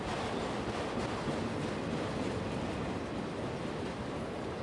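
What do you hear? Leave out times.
Freight train of autorack cars rolling past: a steady noise of steel wheels running on the rails, with the rhythmic clatter of the car wheels going over the track.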